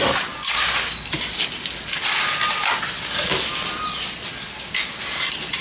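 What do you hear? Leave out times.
Crickets or similar insects trilling steadily on two high pitches.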